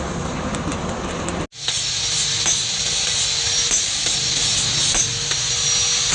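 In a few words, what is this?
hammer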